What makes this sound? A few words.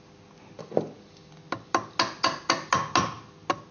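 ratchet wrench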